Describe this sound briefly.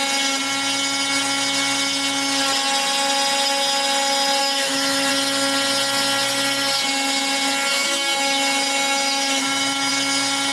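Bosch Colt router running as the spindle of a Probotix X90 CNC router, its 1/8-inch single-flute end mill milling a pocket in scrap Ikea shelving board: a steady high motor whine over cutting noise.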